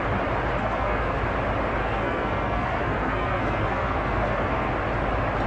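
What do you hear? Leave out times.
Steady cabin noise of a Boeing 747 in flight: a constant rush of airflow and engine noise over a low rumble, unchanging throughout.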